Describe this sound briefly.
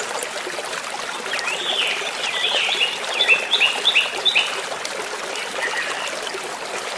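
Fast-flowing river water rushing over rocks in a steady wash.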